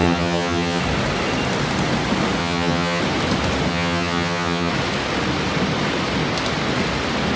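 Model trains running on the layout's track: a steady rushing hiss of wheels and motors with faint, scattered light ticks.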